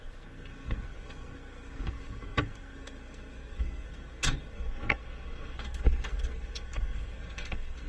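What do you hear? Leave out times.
Skoda Fabia TDI rally car's diesel engine idling steadily, heard inside the stripped cabin, with a series of sharp knocks and clinks from someone moving about in the seat.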